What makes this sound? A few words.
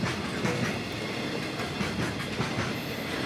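freight train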